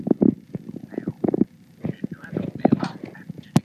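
Indistinct, broken-up talking with short low thumps between words. A single sharp click comes about three-quarters of the way through.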